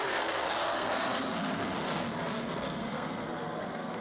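F-22 Raptor's twin Pratt & Whitney F119 turbofans making loud, steady jet noise during a display pass, the noise sinking lower in pitch as the jet pulls away.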